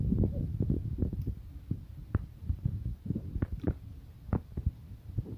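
Soft, irregular low thumps and rubbing with scattered small clicks, from a baby pressing its face against and mouthing a large plush toy while being held.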